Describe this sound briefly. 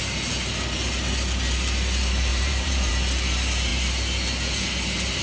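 Shielded metal arc (stick) welding.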